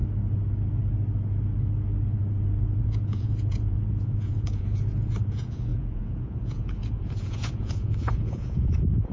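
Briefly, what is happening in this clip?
Paper cards and a clear plastic bag being handled while unboxing.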